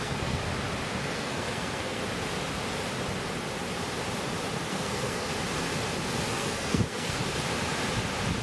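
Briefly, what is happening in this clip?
Steady wash of sea surf breaking on a rocky shore.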